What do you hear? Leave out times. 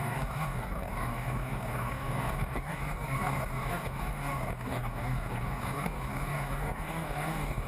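Radio-controlled racing catamaran's motor running at speed, heard from on board over the rush of water and wind.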